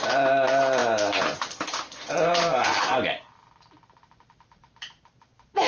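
Thin clear plastic toy packaging crinkling and crackling in quick clicks as fingers pick it open, under a person's drawn-out, wordless voice sounds. About two thirds of the way in, it drops to near silence.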